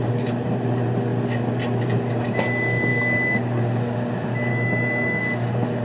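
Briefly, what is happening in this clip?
Laundromat washing machine beeping as its panel is worked by hand.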